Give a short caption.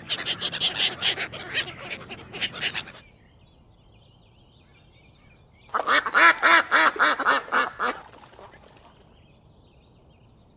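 Ducks quacking in fast runs of repeated calls, in three bouts.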